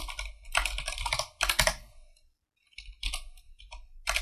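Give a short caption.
Typing on a computer keyboard in several quick bursts of key clicks, with short pauses between them.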